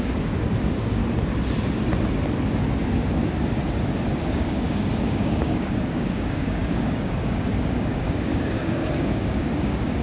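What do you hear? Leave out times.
Steady outdoor ambience: a low rumble of wind on the microphone over distant city traffic, with faint far-off voices now and then.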